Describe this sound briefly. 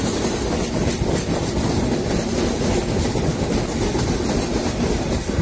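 Intercity passenger train coaches running past close by, with a steady rumble and wheels clicking over the rail joints.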